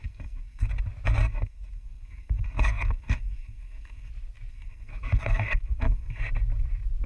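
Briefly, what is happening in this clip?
Low rumble of wind and handling noise on a GoPro's microphone, broken by scattered knocks and scrapes from shoes and hands on rock and from gripping the camera pole during a boulder scramble.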